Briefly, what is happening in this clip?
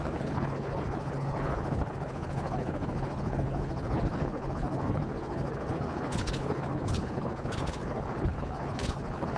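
Helicopter rotor and engine running steadily, heard through the open door, with rifle shots fired from the aircraft at the hogs.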